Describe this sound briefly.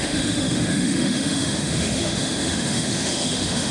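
Manifest freight train of covered hoppers and tank cars rolling past close by: the steady, loud rumble and rattle of steel wheels on rail, going on without a break.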